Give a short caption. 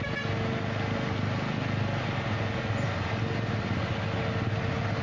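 Concrete mixer truck's diesel engine running steadily with a constant hum while the drum turns to discharge concrete down the chute.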